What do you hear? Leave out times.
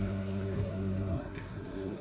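A steady, low machine hum at a fixed pitch.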